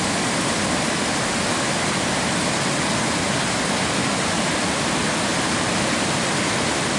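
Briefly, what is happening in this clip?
Waterfall: white water pouring over a broad rocky ledge into a creek, a loud, steady rush with no let-up.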